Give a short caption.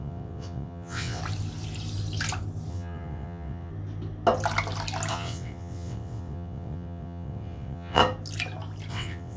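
Kitchen preparation sounds: small dripping, liquid sounds and short scrapes.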